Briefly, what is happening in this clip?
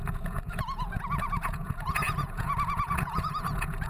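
Mountain bike riding along a forest dirt trail, heard from a bike- or helmet-mounted camera.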